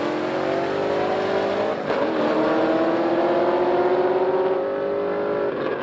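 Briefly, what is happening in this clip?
Drag-racing cars launching and accelerating hard down the strip, engines revving up and dropping back at each gear change.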